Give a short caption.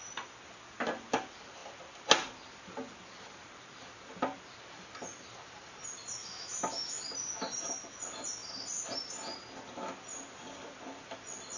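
Scattered metal clinks and scrapes as a T-handle wrench loosens the fasteners in a rusted electric motor's end cover.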